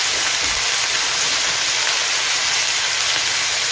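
Onions, mushrooms and other vegetables sizzling steadily in a skillet as they sauté.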